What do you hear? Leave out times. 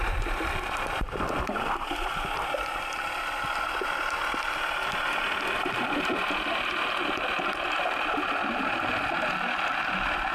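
Muffled, steady rush and gurgle of water heard by a camera held underwater while snorkelling, with bubbles streaming past.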